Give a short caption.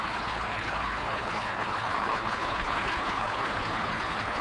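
Steady, even rushing noise, like traffic or white noise, at a constant level with a faint low hum beneath it.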